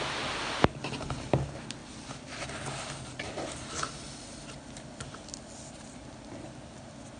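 A watch presentation box being opened: a sharp click about half a second in as the lid comes free, a second knock shortly after, then faint rustling and small clicks as the wristwatch is lifted off its cushion. A steady hiss stops abruptly with the first click.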